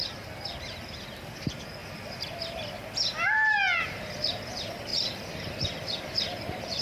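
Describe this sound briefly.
Outdoor ambience full of small birds chirping steadily.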